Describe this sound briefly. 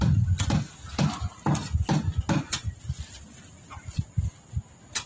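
A long-handled digging tool chopping and scraping into the soil along a garden-bed edge.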